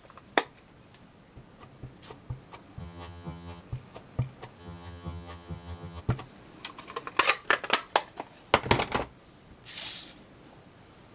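Clear rubber stamp on an acrylic block tapped repeatedly onto a chocolate chip ink pad: a run of light plastic taps and clicks that grows into a denser, louder cluster of clicks, followed by a short hiss.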